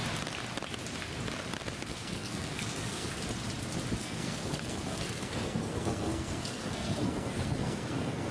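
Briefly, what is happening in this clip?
Heavy typhoon rain falling, a dense patter of drops.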